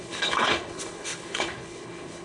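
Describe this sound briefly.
Irregular metallic clinks and knocks as the Yamaha V Star 1300's rear wheel and brake bracket are shifted by hand on the jack to line up the axle hole, over a steady faint hum.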